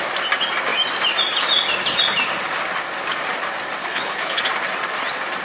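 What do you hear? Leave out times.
House sparrow chirping in short scattered bursts over a steady hiss of falling rain.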